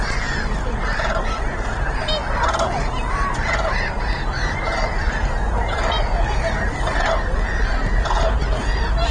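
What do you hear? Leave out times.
A large flock of common cranes calling: many short calls overlapping one after another without a break, over a steady low rumble.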